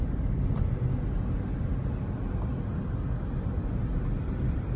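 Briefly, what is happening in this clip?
Car driving slowly, heard from inside the cabin: steady low engine and road noise.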